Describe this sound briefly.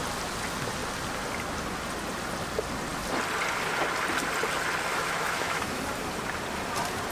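Batter-coated chicken pieces deep-frying in a large pot of hot oil.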